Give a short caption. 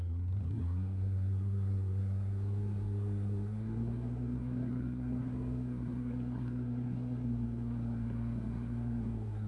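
An engine runs steadily under load, towing a wakeboard rider through snow on a rope. Its pitch dips and rises a few times.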